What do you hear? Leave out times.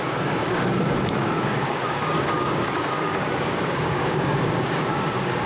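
Off-road 4x4 driving: the engine runs steadily under continuous road and tyre noise.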